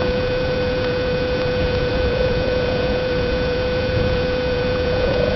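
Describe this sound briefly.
A steady, even hum with a clear pitch and fainter overtones, like electrical whine in the recording.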